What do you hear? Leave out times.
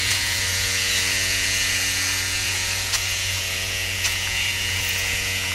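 A steady low hum made of several even tones, with a faint high hiss over it.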